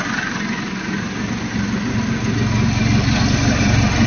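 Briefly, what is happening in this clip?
Turbocharged diesel engine of a Dodge S56 minibus idling steadily, freshly rebuilt and running after its fuel pump overhaul and fuel bleeding.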